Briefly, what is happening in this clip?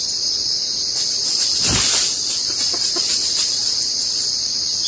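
Insects droning steadily at a high pitch, with four brief, louder noisy bursts spread through.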